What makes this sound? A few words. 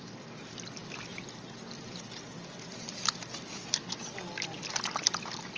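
water splashing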